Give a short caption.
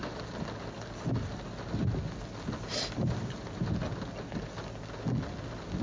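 Car windscreen wipers sweeping on a slow setting.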